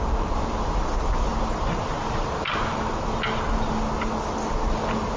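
Red deer stags' antlers clacking in the distance: about five sharp, irregular clacks over a steady outdoor hiss, the loudest about two seconds in.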